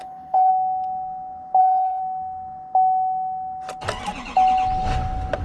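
Pickup truck's dashboard warning chime, a single tone repeating about once a second. About three and a half seconds in, a click and the GMC Sierra 2500HD's engine cranks and starts, settling into a low rumble while the chime carries on.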